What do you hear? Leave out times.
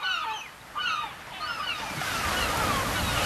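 A flock of birds calling, many short falling calls overlapping, like geese honking.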